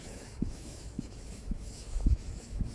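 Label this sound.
footsteps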